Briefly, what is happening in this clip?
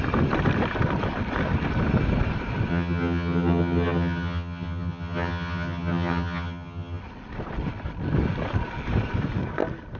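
Riding noise of an Ibis Mojo HD3 full-suspension mountain bike on rocky dirt singletrack: wind buffeting the action camera's microphone over tyre rumble, with sharp clicks and rattles from the bike over rocks.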